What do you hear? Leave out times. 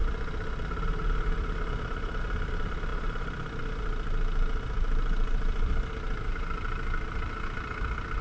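Small outboard motor running steadily at low speed, pushing a small boat.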